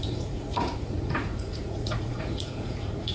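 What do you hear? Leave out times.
A wooden spoon stirring rinsed rice into cream of chicken and cream of mushroom soup in a glass baking dish: quiet wet squishing with irregular light taps of the spoon against the glass.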